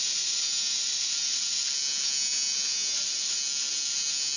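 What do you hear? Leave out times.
Electric tattoo machine running steadily as it works on skin, a high hissing buzz.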